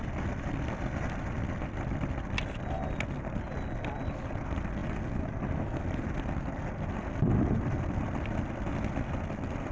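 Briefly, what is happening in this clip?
Ground fountain firework spraying sparks with a steady rushing noise.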